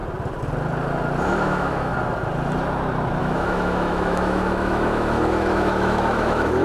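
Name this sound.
scooter engine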